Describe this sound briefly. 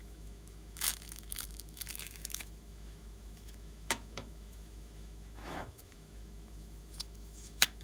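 Slime being squeezed by hand out of thin clear plastic rainbow-shaped containers: irregular sharp crackles and clicks from the flexing plastic and the sticky slime, over a steady low hum.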